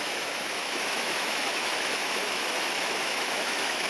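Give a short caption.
Water of a fish ladder rushing and splashing down its pools, a steady loud rush.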